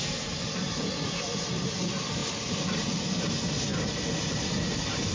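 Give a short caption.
Narrow-gauge steam locomotive letting off steam.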